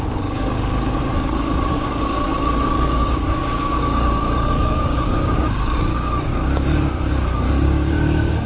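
Yamaha XTZ 125's single-cylinder four-stroke engine running steadily as the motorcycle rides along a dirt track, its note shifting in the last few seconds.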